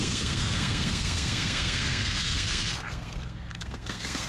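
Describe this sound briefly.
Skis hissing as they slide over snow.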